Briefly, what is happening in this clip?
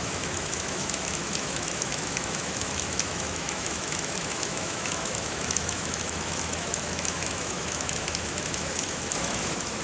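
Steady, heavy rain falling, an even, dense hiss with no let-up.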